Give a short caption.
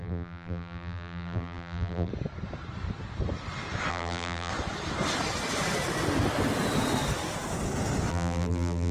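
Airbus A320-232 with IAE V2500 turbofans passing low overhead on final approach.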